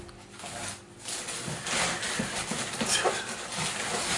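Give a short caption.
Paper packing material rustling and crinkling as hands rummage through a box.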